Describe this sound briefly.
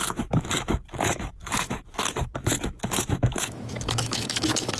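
Slime being squeezed and pressed by hand, giving rapid wet clicking and crackling.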